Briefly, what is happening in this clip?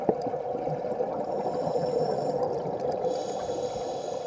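Underwater sound through a camera housing: a steady muffled drone.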